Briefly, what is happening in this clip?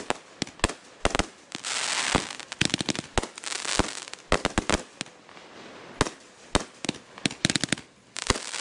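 Consumer aerial fireworks going off in quick, irregular succession.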